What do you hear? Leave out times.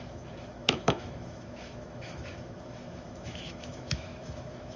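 Hands pressing and kneading fondant on a plastic cutting mat.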